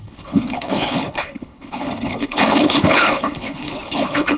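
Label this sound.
cookstove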